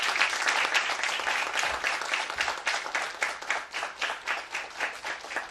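Audience applauding: dense at first, then thinning out into separate claps and fading toward the end.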